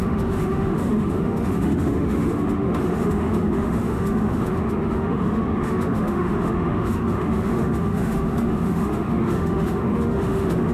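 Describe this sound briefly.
Subaru BRZ's 2.0-litre flat-four engine and road noise heard from inside the cabin, cruising steadily at moderate throttle.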